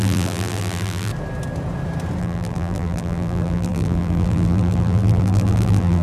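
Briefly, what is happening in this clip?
Off-road vehicle's engine running on a dirt trail, its pitch rising and falling with the throttle.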